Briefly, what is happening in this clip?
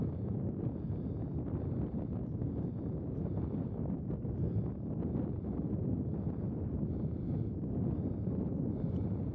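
Wind blowing across the camera microphone: a steady, low rush of wind noise.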